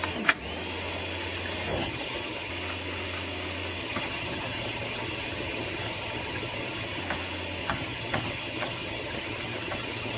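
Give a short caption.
Kärcher K3 Power Control electric pressure washer running steadily with a low hum, spraying water through its wash brush attachment.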